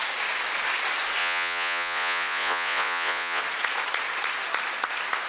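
Audience applauding. From about halfway, single loud claps stand out from the mass at roughly three a second.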